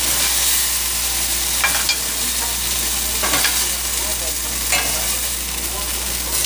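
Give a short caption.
Beef cubes sizzling in a hot cast iron skillet, with metal tongs clicking now and then against the skillet and the plate as the browned pieces are lifted out.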